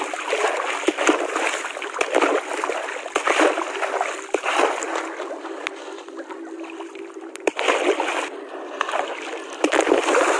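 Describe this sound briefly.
Water splashing and sloshing with many sharp knocks and clicks scattered through, over a faint steady low hum.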